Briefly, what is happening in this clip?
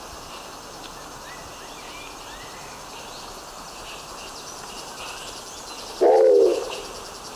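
Nicobar pigeon calling.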